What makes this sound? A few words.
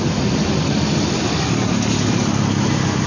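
background noise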